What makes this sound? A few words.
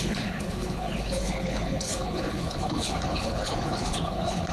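clicks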